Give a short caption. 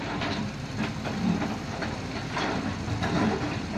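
Lonking hydraulic excavator working a rock cut: its diesel engine runs steadily while the bucket digs into loose rock, with repeated knocks and clatter of stones.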